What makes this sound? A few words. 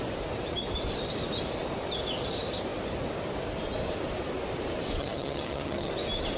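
bird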